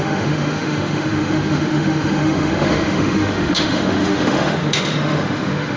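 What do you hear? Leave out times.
Udon noodles, carrots and chicken sizzling and bubbling in a wok with a little broth while a utensil stirs and separates the noodles.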